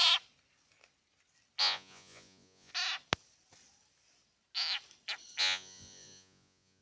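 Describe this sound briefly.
A frog caught by a snake giving distress screams.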